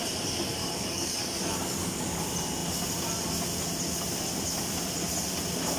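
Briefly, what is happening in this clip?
Industrial flute laminating machine and its auto stacker running: a steady mechanical noise with a few faint steady tones.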